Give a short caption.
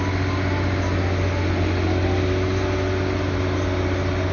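Heavy diesel engine of a Liebherr crawler crane running at steady revs while it works a clamshell dredging bucket, a constant low hum.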